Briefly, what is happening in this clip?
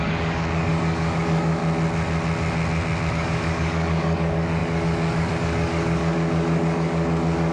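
Miniplane Top 80 paramotor's single-cylinder two-stroke engine and propeller running steadily in flight, holding an even pitch.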